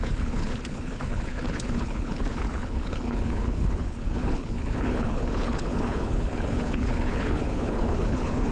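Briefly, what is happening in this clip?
Mountain bike descending a dirt trail at speed: wind rushing over the camera microphone, with the tyres rolling over dirt and roots and the bike rattling over bumps.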